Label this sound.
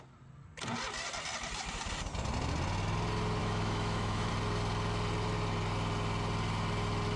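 lawn mower engine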